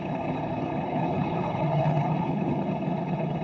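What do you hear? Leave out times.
Motorcycle engine running at low speed in slow city traffic, as picked up by the bike's dash cam, with road and traffic noise.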